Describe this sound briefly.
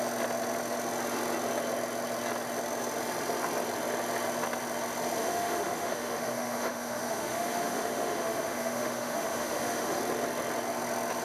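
LEI Products BB500 Bio-Burner running while burning wood chips: a steady machine hum over a rushing noise of air and flame.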